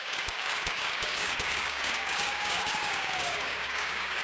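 Audience applauding: many people clapping together in a steady, loud ovation that breaks out suddenly.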